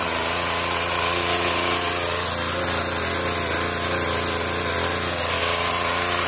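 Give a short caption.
Chainsaw cutting into a wooden stump.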